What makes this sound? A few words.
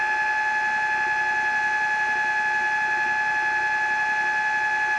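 motor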